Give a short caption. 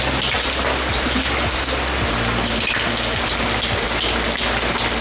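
Vegetable cutlets deep-frying in hot oil in a pan: a steady sizzle with many small crackling pops.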